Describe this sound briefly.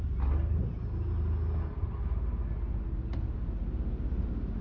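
A vehicle engine idling, a steady low rumble, with a few short knocks on top.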